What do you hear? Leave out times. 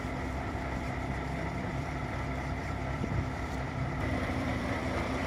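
An engine running steadily, with a few light clicks over it.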